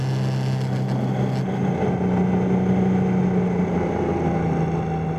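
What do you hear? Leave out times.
Triumph Tiger 800's three-cylinder engine running under way through a run of bends, its note holding steady for stretches and several times dropping and climbing again, over road and wind noise.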